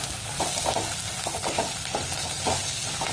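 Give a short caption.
Wooden spatula scraping and stirring in an aluminium kadai, in repeated irregular strokes, over a steady sizzle of onions, coriander seeds, a bay leaf and dried red chillies frying.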